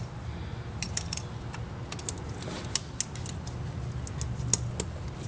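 Small plastic clicks and rattles of an oxygen sensor wiring plug being handled and pushed into its keyed socket, irregular throughout, with a few sharper clicks about three seconds in and again near the end.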